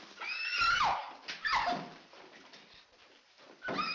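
A woman's high shrieks during a struggle: two short cries that fall in pitch, about a second apart, then a lull before another cry starts near the end.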